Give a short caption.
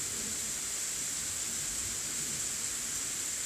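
Heavy thunderstorm: steady rain hiss with rolling thunder.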